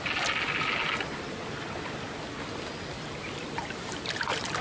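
A hooked chub splashing at the surface as it is played in close to the bank, in a few quick splashes near the end. A short rasping rustle comes about half a second in.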